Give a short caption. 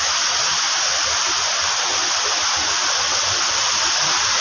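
Steady, unbroken rush of a waterfall's falling water close by.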